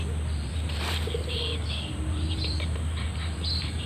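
Outdoor ambience with short bird chirps coming and going over a steady low hum.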